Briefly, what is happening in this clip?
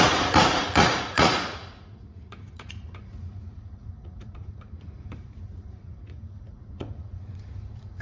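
Hammer striking a steel rivet setter held on copper rivets and burrs, setting them through a thick leather belt. Sharp, slightly ringing metal-on-metal blows come in quick groups of two to six.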